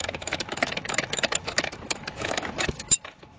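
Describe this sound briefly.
Wrench loosening a stabilizer link nut while an allen key holds the stud.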